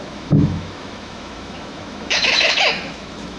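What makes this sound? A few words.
squeaky toy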